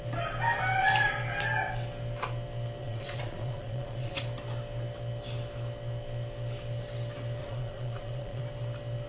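A rooster crows once, for about a second and a half, shortly after the start. Under it runs a steady, pulsing low hum, and short clicks and smacks from eating by hand come every second or two, the sharpest near the end.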